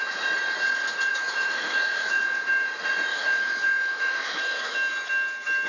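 The last double-stack freight cars of a Norfolk Southern train roll over the rails with a steady clatter and rush, fading as the end of the train clears the crossing. Throughout, a railroad crossing bell rings at about two strikes a second, its dings standing out more clearly near the end.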